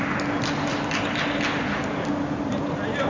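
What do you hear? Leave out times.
Live sound of an indoor futsal match in an echoing sports hall: indistinct voices and shouts, with short knocks of the ball being kicked and bouncing on the court floor over a steady low hum.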